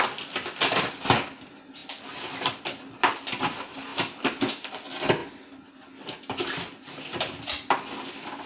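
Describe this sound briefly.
Dog nosing, pawing and tearing at a cardboard box to get food out of it.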